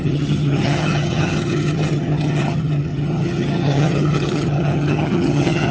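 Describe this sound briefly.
Several motocross dirt bikes' engines running together as the bikes race around a dirt track, a loud, unbroken, overlapping engine noise.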